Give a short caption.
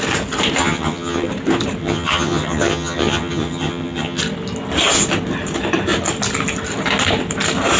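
Close-miked chewing and biting by two people eating spicy homemade flat noodles with their fingers: a steady run of irregular mouth clicks and smacks, with a few louder bites.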